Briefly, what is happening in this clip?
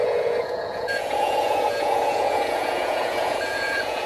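Steady drone of a heavy construction-machine engine.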